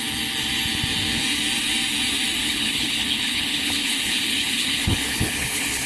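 Small DC motors running steadily with an even high whirr while drawing about a third of an amp from a 3.7 V LiPo through a boost and step-down converter.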